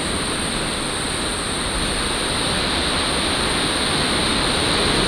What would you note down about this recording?
Standing next to a large rock cave, Sound of the waves